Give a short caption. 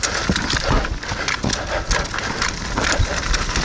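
Mountain bike riding fast down a dirt woodland trail: a continuous rush of tyres and wind on the microphone, with frequent knocks and rattles from the bike over the ground.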